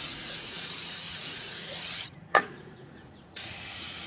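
Aerosol can of Fluid Film rust inhibitor spraying through its extension straw, a steady hiss. It stops about two seconds in, a single sharp knock follows, and the spray starts again about a second later.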